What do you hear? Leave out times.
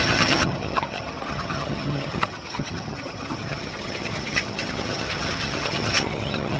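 Twin ALCo WDM3A diesel locomotives hauling a passenger train, heard from far off as a steady running and rolling noise with a few faint clicks.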